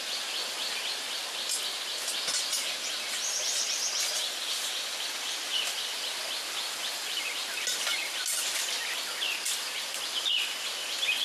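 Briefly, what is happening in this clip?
Outdoor rural ambience: small birds chirping in short runs over a steady high insect drone. Scattered sharp clicks and knocks are the loudest sounds.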